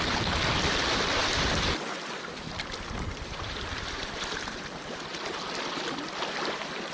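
Water rushing and splashing around a kayak as it is paddled through a river current, loud and rumbling with wind on the microphone at first, then dropping suddenly about one and a half seconds in to quieter lapping and light paddle splashes.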